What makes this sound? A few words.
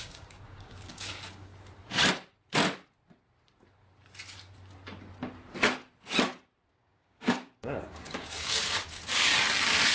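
plastic film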